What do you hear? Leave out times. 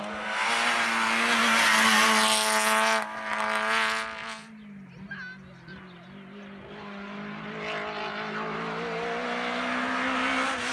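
Hill-climb race cars, among them an old Lada saloon, accelerating hard through a hairpin.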